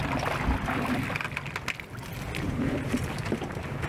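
Outboard motor running steadily on a fishing boat under wind and water noise, with scattered clicks and knocks from rods and gear being handled.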